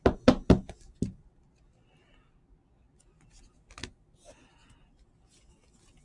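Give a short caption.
A trading-card pack wrapper being torn open.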